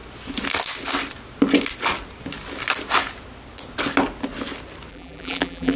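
Hands poking and squeezing a stretchy metallic slime, giving irregular clicky pops and squelches, roughly two a second.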